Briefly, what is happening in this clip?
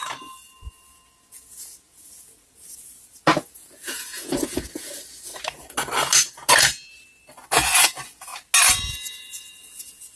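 Small metal parts and tools of a cordless circular saw being handled during disassembly: irregular clicks, clinks and knocks, a few with a short metallic ring.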